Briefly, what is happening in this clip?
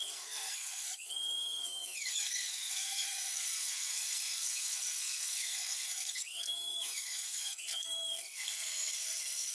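Small handheld rotary tool cutting through the braces of a radiator mounting bracket: a steady high-pitched grinding whine with several brief higher-pitched whines.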